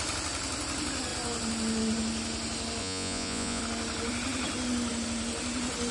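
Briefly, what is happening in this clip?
Concrete needle vibrator running in a fresh pour.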